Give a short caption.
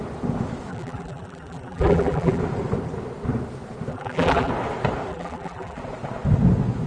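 Heavy rain falling as a steady hiss.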